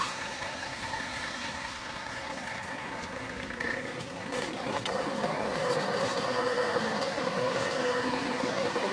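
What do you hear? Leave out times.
Inside a 1994 Scania CN113CLL city bus: its diesel engine winds down as the bus slows.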